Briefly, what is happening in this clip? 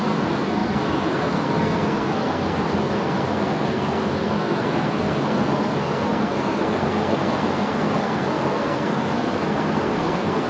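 Heavy transporter trucks driving slowly past in a column, heard as a steady hiss with a low engine hum that stays even throughout.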